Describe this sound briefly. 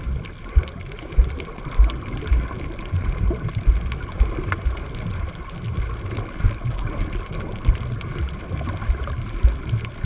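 Muffled water sound picked up by a camera held underwater while snorkeling: water moving against the camera, with many irregular low thumps and scattered faint clicks.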